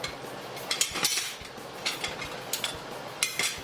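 Clinks and knocks of a utensil against a stew pot, in a few quick clusters: several around the start, a group about a second in, and another near the end, the loudest with a short ring.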